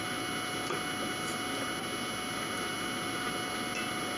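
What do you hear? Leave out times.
Steady electrical hum and hiss of a quiet room.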